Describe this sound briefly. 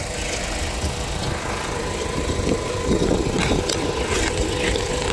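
Jumper-lead clamps clicking and rattling as they are fitted to a car battery, with the handheld camera rubbing against a shirt, over a faint steady hum.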